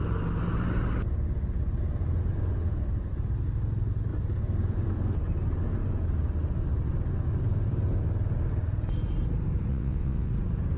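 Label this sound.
motorcycle engine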